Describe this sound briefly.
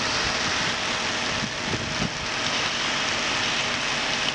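Fire engines running steadily at a fire scene, a dense engine-and-pump drone with a faint steady hum and a constant hiss.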